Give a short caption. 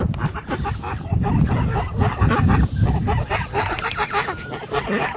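A flock of domestic ducks and geese calling: many overlapping quacks and honks without a break.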